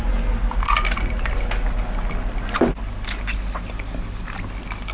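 Close-miked eating sounds: chewing and sipping through straws, with light clinks of glass and a sharper knock about two and a half seconds in, over a steady low hum.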